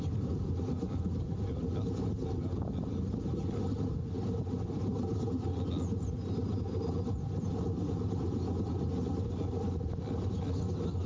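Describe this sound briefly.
Boat motor running steadily, a loud, even low-pitched sound that holds without change.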